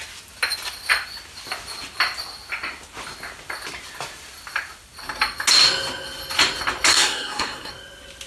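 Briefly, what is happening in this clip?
Fired glazed ceramic pieces and kiln shelves clinking and knocking as they are lifted out of the kiln and set down on a table. Scattered single clinks.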